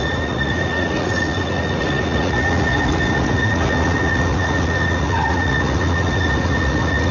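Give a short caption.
Old engine lathe machining a large grooved steel roller: steady machine noise with a continuous high-pitched metallic squeal and a low hum underneath.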